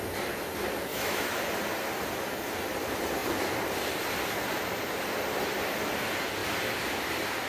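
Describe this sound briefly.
CNC steel-plate cutting machine running through a cut, a loud steady hiss and rumble that dips briefly a few times.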